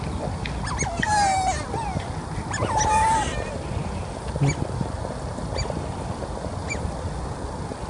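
Otters calling: two short calls, each about half a second long and steady in pitch, about a second and a half apart, then a few faint clicks.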